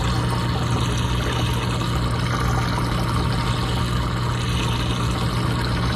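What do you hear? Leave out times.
Water swirling and splashing in a glass vortex water fountain, over the steady hum of its small water pump.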